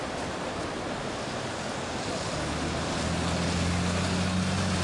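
Steady rush of river rapids at Curragower Falls. From about halfway through, an engine's low hum grows louder over it.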